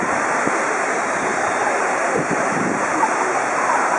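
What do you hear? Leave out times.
Steady rushing noise, with a faint murmur of voices.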